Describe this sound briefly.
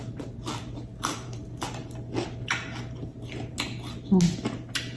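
A person chewing and crunching raw leafy greens and papaya salad close to the microphone.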